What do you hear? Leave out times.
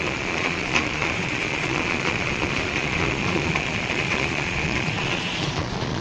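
Heavy rain falling steadily, with faint rumbles of thunder in the background.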